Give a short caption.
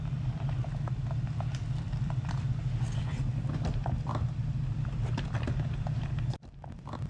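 Jeep Cherokee Trailhawk engine running at low speed as the SUV crawls over rocks, a steady low hum with scattered crunches and knocks from the tyres on stones.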